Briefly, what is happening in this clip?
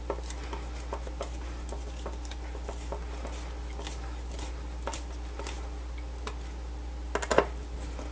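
Irregular small clicks and knocks of a screwdriver working the screws of a Fluke 87V multimeter's hard plastic case as the case is handled, busiest in the first two-thirds.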